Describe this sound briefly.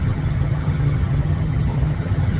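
Crickets trilling steadily in a high, fast-pulsing chorus, over a low rumble.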